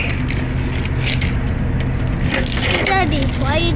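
Keys jangling and a padlock being unlocked and removed from a semi-trailer's rear door latch, with a few sharp metallic clicks, over a steady low hum.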